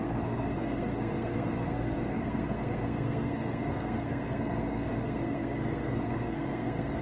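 Steady hum and hiss inside a parked car's cabin, from the idling engine and the air-conditioning fan.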